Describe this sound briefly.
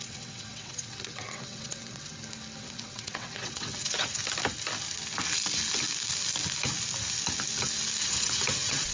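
Garlic, ginger and onion sizzling in hot oil in a nonstick wok, stirred with a spatula that clicks and scrapes against the pan.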